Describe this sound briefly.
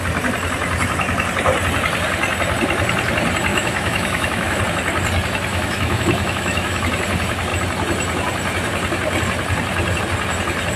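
Single-cylinder diesel engine running steadily as it drives a corn sheller, with the continuous rattle and hiss of corn cobs being threshed in the drum as a sack of ears is fed into the hopper.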